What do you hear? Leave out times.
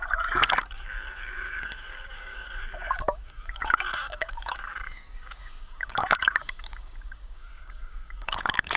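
Seawater sloshing and gurgling against a camera bobbing at the surface.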